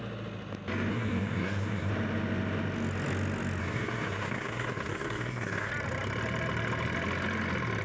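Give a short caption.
Diesel engines of a Sonalika DI 42 and a Mahindra Yuvo 575 tractor running under load as one tows the other, stuck in deep mud, with a chain, the engine pitch wavering as they work.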